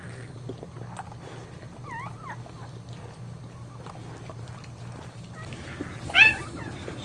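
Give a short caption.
Newborn Boxer puppy squeaking.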